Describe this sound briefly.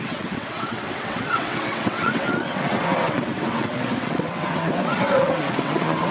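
Jet ski engine running as the craft pulls away through shallow sea water, with the wash and splashing of the hull.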